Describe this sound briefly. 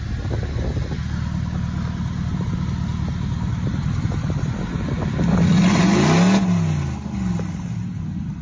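BMW 745's V8 engine running under way, heard from inside the cabin.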